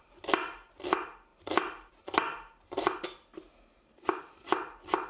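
Chef's knife slicing halved sweet yellow onions on a wooden cutting board, in a steady rhythm of about two cuts a second.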